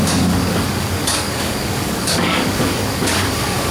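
A clock ticking faintly, about once a second, over a low room hum.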